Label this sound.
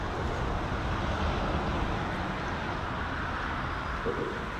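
road traffic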